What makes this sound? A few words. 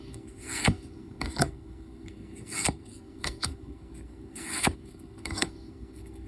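trading cards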